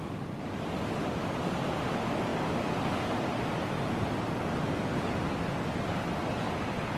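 Ocean surf: waves breaking and washing in, a steady rushing noise that gets louder about half a second in.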